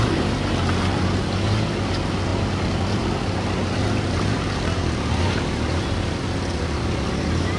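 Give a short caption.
Motorcycle engine running steadily while riding through floodwater, over a constant wash of water noise.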